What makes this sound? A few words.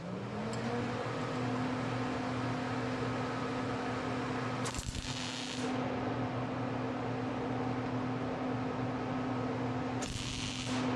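welder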